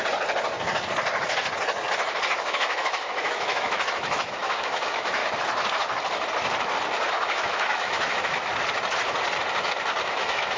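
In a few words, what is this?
steam train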